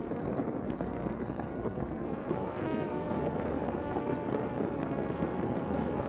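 Parrot Disco fixed-wing drone's electric pusher motor and propeller buzzing in flight, a high, even whine that wavers slightly in pitch and drops near the end, over wind rumble.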